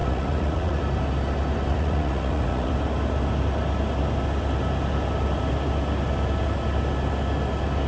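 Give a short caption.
Helicopter in flight heard from inside the cabin: a loud, steady low rotor drone with a constant whine of several steady high tones above it.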